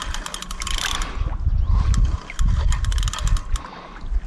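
Carp fishing reel ratcheting in rapid runs of fine clicks while a hooked carp is played in toward the net, with a low rumble underneath.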